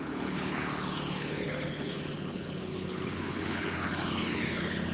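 A steady engine drone, slowly growing louder as it comes nearer.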